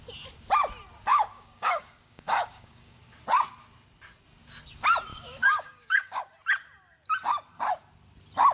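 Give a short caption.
A poodle barking over and over: short, sharp barks at an irregular pace, about fifteen of them, some coming in quick runs.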